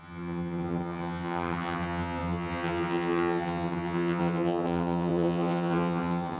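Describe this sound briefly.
Sports cars driving past one after another on a mountain road, engines pulling hard with revs climbing and dropping back at each upshift. A Porsche 911's flat-six and a Ferrari California's V8 are among them.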